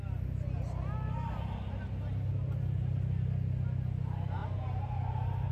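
A car engine idling close by, a loud steady low rumble, with voices talking in the background.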